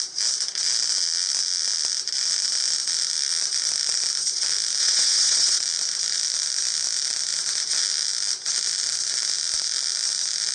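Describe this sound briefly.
MIG (GMAW) welding arc on a wheel rim.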